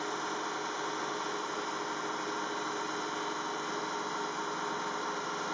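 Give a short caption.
Grimonprez semi-automatic bridge saw cutting a stone slab with its water-cooled diamond blade: a steady grinding hiss with a constant motor whine, over the splash of cooling water.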